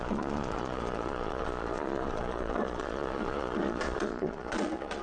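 Fiberglass livewell hatch lid on a boat deck being lifted open and handled, giving scattered knocks and clicks over a steady mechanical running sound.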